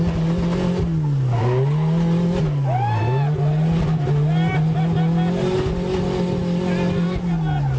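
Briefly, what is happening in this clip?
Turbocharged VW AP four-cylinder engine of a Chevrolet Chevette drift car, revved hard, its pitch climbing and dropping again and again as the car is driven in a drift.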